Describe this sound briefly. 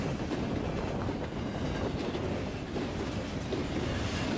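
Double-stack intermodal container freight cars rolling past, a steady rumble of steel wheels on the rails.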